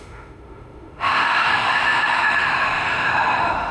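A woman's long, forceful exhale through the mouth during a Pilates neck pull, starting suddenly about a second in and lasting nearly three seconds.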